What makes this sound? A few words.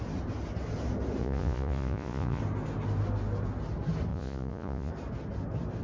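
scrubbing cloth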